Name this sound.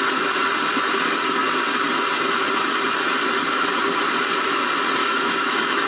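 coffee grinder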